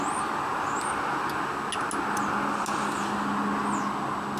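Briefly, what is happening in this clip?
Sharp metallic clinks of a socket and ratchet being handled while unbolting a riding mower's parts.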